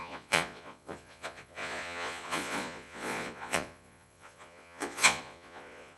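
Plastic dollhouse pieces and a doll being handled: a few sharp knocks, the loudest about half a second in and near the end, with soft rustling in between.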